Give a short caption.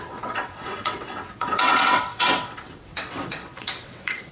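Light metallic clinks and taps of bolts and nuts being fitted to hold an intake gasket on the port flange of an aluminium intake manifold.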